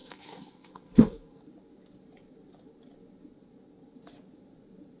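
A hardback diary being handled: a brief rustle of paper, then a single sharp thump about a second in, followed by a few faint ticks.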